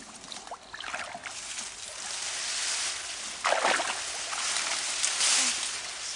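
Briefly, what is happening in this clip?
Water sloshing and trickling in short, irregular splashes, with a few sharp clicks between them.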